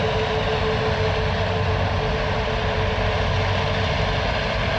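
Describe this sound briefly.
Jet engines of an Emirates Airbus A380 running at taxi power as the airliner rolls by: a steady rush of jet noise with one steady tone above it.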